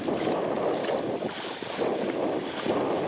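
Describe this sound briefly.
Water rushing and splashing around a rider sliding down an open water slide, heard close up from a body-worn camera.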